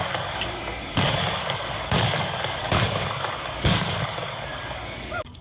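Four single-action revolver shots with black-powder blanks, fired from a galloping horse at balloon targets, about one a second, each crack trailing off in the reverberant indoor arena.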